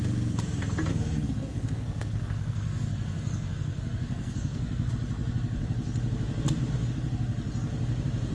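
A motorcycle engine idling steadily, with a few light sharp clicks over it.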